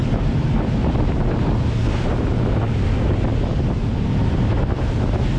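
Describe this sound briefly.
Wind buffeting the microphone and the rush of sea water past the hull aboard a tour boat running at speed, with the steady low drone of its engines underneath.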